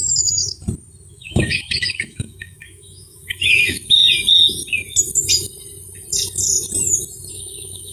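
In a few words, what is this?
bird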